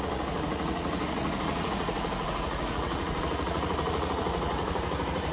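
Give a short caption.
Yamaha YS125's 124 cc air-cooled single-cylinder four-stroke engine idling steadily in neutral.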